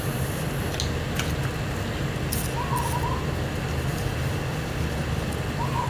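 Steady low background hum with a few light clicks and taps as a copper circuit board is handled. Two short, wavering hoot-like calls come through, about three seconds in and again near the end.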